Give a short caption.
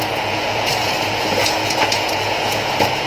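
A few light knocks and rustles from a bubble-wrapped box being set into a cardboard carton and pressed into place, over a steady background hiss and hum.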